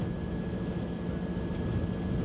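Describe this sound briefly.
Steady drone of a warship's engines and machinery while under way, its pitch shifting slightly a few times, with a few short clicks.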